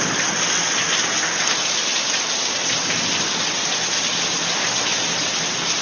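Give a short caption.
Heavy rain coming straight down on a lawn and patio, a steady even hiss.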